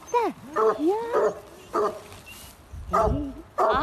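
Griffon Nivernais puppies yapping and yelping in short, high rising-and-falling calls as they pull at a dead wild boar. Several calls come close together in the first second and a half, then a quieter stretch, then another yelp near the end.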